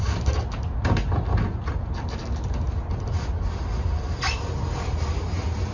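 Utility knife blade drawn along a sheet of pink extruded-polystyrene rigid foam board, scoring it in faint scratchy strokes, with a sharp click nearly four and a half seconds in. A low steady hum runs underneath.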